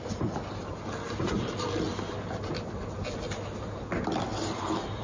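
Handling noise from a wooden lute being moved and turned close by: a few soft wooden knocks and rubs, a pair of sharper ones about four seconds in, over a steady low hum.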